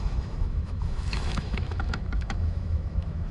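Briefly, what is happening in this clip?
A wrench turning a brass fitting on a water meter: a short scrape and a handful of sharp metal clicks as it is tightened, over a steady low rumble.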